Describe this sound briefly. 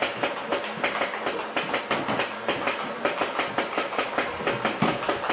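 Nerf Rival Nemesis, a motorized flywheel blaster, firing full-auto.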